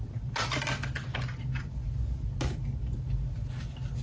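Scattered light clicks and taps of Blu-ray discs being handled on the plastic hub of a SteelBook case. The sharpest clicks come about half a second in and near the end.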